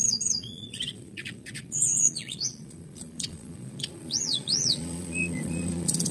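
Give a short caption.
Brown-chested jungle flycatcher (SRDC) singing in quick, high-pitched bursts of chirps and trills, with canary-like phrases.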